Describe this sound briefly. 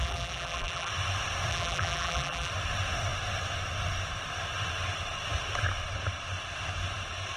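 Wind buffeting a body-worn camera's microphone as a skier descends, a steady low rumble, with the hiss of skis sliding over packed snow.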